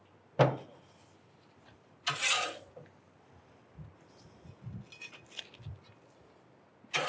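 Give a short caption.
A metal spatula scraping and clanking on Weber gas grill grates as toasted French bread halves are lifted off and set on a wooden cutting board.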